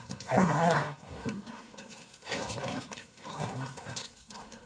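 Young German shepherd dogs growling while play-wrestling, in three short bursts; the first, about half a second in, is the loudest.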